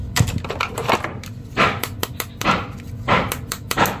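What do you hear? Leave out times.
Hard plastic action figures being handled and knocked together: irregular clicks and taps, with brief plastic rustles in between.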